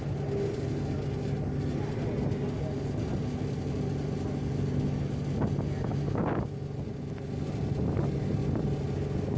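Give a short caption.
Ferry engine running steadily as a low, even hum, under the rushing of the wake and wind.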